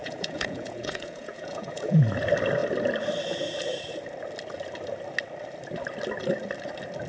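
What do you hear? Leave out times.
Scuba diver breathing through a regulator underwater.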